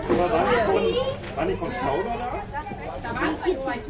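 A group of children's voices talking and calling over one another.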